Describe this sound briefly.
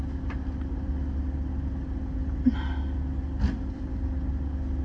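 Car engine idling steadily, a low rumble and hum heard from inside the cabin, with a few faint clicks.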